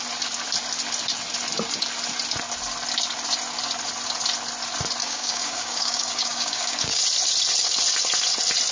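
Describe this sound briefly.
Oil sizzling steadily as chapli kebab patties shallow-fry in a cast-iron pan, with scattered sharp pops and crackles.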